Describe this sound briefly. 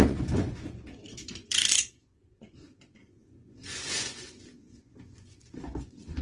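Handling noises while unpacking a table saw and its parts.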